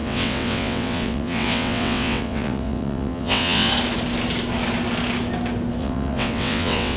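A man exercising with a resistance band, doing curls: short hissing sounds, breaths or the band moving, come and go every second or so over a steady low hum, with a sharp click just under three and a half seconds in and another near the end.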